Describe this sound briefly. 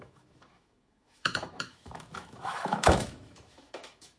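A screwdriver working screws out of a plastic canister vacuum cleaner's housing: scattered clicks, taps and scrapes.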